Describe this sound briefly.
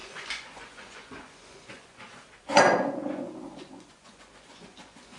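A dog's claws clicking and tapping faintly on a parquet floor as it moves about searching.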